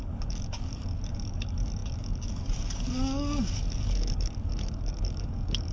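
Steady low rumble of road and engine noise inside a moving car's cabin, with a few small clicks. A short hummed vocal sound rises and falls about three seconds in.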